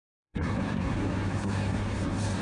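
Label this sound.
water pump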